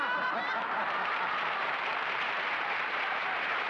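Studio audience applauding steadily, with a few voices rising in a cry at the very start.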